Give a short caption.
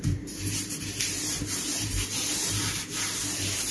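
Hand rubbing and pressing a ball of semolina dough in a clay dish: a soft, steady gritty rubbing of the grains against the dough and dish.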